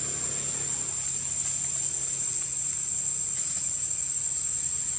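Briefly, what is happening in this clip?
Steady high-pitched insect drone over a low engine hum.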